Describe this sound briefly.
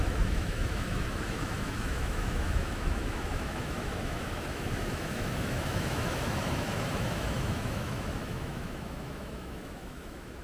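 Sea surf washing and breaking on a rocky shore, a steady rushing wash, with wind buffeting the microphone in gusts.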